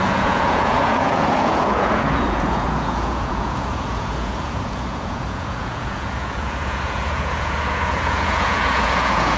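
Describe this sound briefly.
Road traffic.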